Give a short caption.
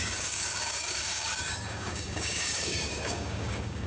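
EMD GP39-2 diesel locomotive's horn sounding in blasts.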